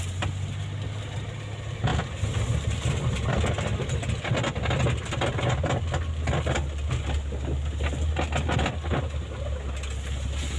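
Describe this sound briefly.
A small vehicle's engine running with a steady low drone as it drives slowly over a bumpy dirt track, with frequent knocks and rattles from the body jolting over the ruts.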